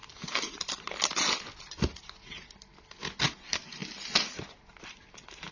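Plastic courier mailer crinkling and tearing as it is cut and peeled open by hand around a small parcel, with irregular crackles and sharp clicks.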